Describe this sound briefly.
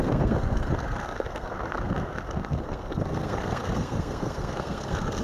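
Rolling rumble of an electric off-road skateboard's pneumatic all-terrain tyres over wet dirt and gravel, with wind buffeting the board-mounted camera's microphone.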